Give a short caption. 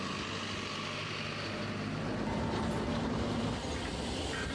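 Electric trams running past on street track: a steady rumble of wheels on rail.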